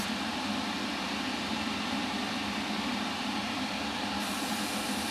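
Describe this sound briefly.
Spray booth extractor fan running with a steady hum and rush of air. An airbrush hisses over it in passes, briefly stopping a few times.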